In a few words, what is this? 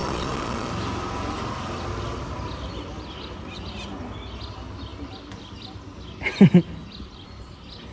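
scooter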